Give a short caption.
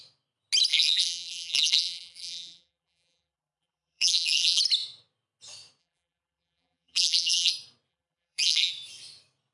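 Lovebird chattering.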